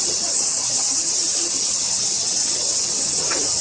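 Steady, high-pitched drone of a summer cicada chorus, with faint chatter of people's voices underneath and one short high sound about three and a half seconds in.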